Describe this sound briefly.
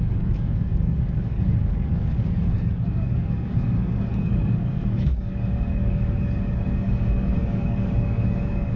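Fokker 100 cabin noise during the climb just after take-off: a steady, loud rumble from the rear-mounted Rolls-Royce Tay turbofans, with steady engine whine tones on top.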